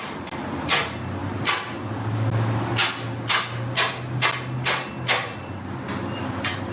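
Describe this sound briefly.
Metal spatula chopping thick-cut sliced ribeye on a griddle, its edge hitting hard enough to give loud, sharp metallic clangs.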